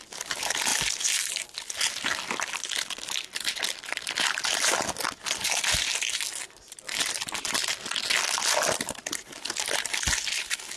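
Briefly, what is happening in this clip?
Silver foil trading-card pack wrappers crinkling and tearing as they are ripped open and handled, in irregular bursts of rustling.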